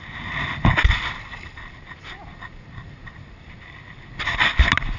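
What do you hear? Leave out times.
A freshly landed snook thrashing against a fiberglass boat deck.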